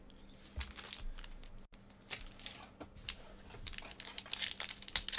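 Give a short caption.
Foil trading-card pack being crinkled and torn open by hand.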